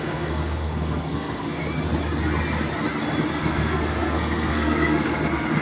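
Crushed coal flowing and sliding down into the draining hollow of a barge's cargo pile during unloading: a steady grainy rattle over a low, steady hum of the unloading machinery.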